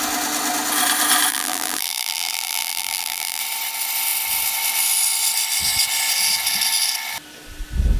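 A power tool running steadily, a high hiss with a steady tone in it, for about eight seconds, then cutting off suddenly. Low thumps and knocks follow near the end.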